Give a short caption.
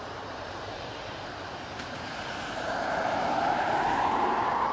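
Boeing 737-300's CFM56-3 turbofan engines: a wavering jet whine as the airliner taxis onto the runway.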